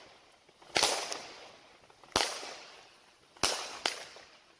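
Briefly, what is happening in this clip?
Phantom Fireworks Astral Galaxy, a 25-shot 200-gram consumer firework cake, firing shot after shot.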